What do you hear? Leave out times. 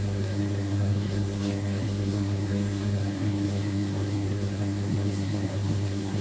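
Old washing machine running steadily, its motor giving a strong low hum.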